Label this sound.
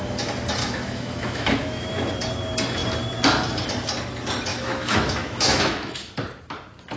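garage door opener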